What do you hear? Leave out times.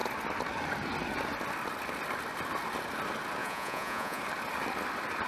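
Early prewar Lionel electric toy train running on tinplate track, heard up close.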